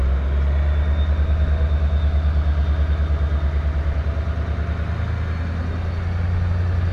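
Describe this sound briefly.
Toyota LandCruiser engine running at low revs while the 4x4 creeps down a steep sandy track, a steady low drone with a fast, even pulse.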